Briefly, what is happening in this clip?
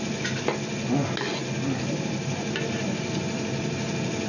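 Metal spoon and fork scraping and clicking against a ceramic plate while scooping rice.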